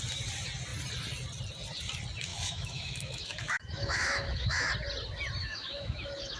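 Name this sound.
crow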